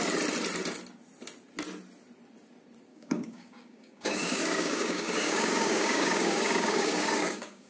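Sewing machine stitching along fabric in two runs: a short one of about a second at the start, then a longer steady run of about three seconds from about halfway. A few small clicks of the fabric and machine being handled come in the pause between.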